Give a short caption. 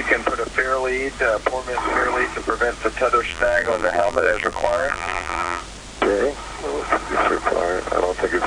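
Men's voices over a narrow-band spacewalk radio link, talking in several stretches with short pauses, over a steady low hum.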